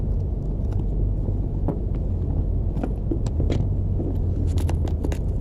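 Hands handling a faux-leather shoulder bag: soft rustling and scattered light clicks of its metal zipper and hardware, with a cluster of clicks about four and a half seconds in, over a steady low hum.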